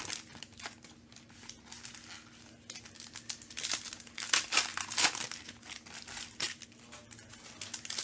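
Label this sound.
card pack wrapper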